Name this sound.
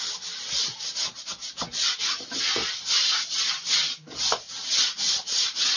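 scraping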